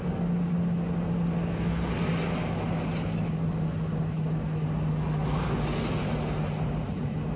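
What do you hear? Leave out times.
Heavy diesel truck engine and turbocharger running under steady load as heard inside the cab, a constant low drone.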